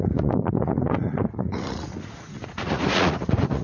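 Strong, gusty wind buffeting the microphone, rising and falling unevenly, with a louder gust about three seconds in.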